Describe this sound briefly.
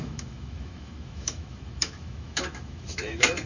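Scattered clicks, knocks and small ticks of a cordless driver and socket working the screw of a thermal safety switch on a gas dryer's sheet-metal burner tube as the switch is taken off.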